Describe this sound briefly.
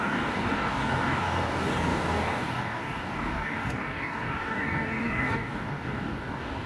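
French ambulance two-tone siren, stepping back and forth between two pitches, over the noise of road traffic.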